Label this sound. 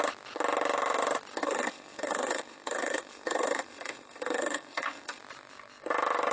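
hand tool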